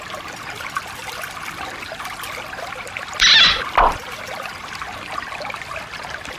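Shallow water trickling steadily over stones. About three seconds in, a brief loud burst of noise sweeps downward in pitch, followed by a second, shorter one.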